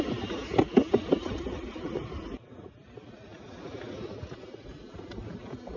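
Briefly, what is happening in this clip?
Scale RC Sherp crawler driving over rocky ground, its big tyres crunching on loose stones.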